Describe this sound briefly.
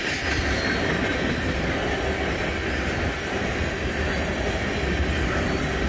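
Empty oil tank cars of a freight train rolling past.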